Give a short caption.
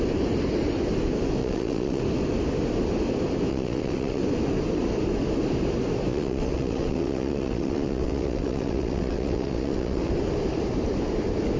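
Steady rush of fast, high creek water pouring over a low weir and through riffles, swollen after rain.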